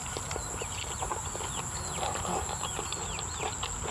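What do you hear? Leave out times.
Chickens calling in the background: many short, downward-sliding peeps and chirps scattered throughout, over a steady high insect drone.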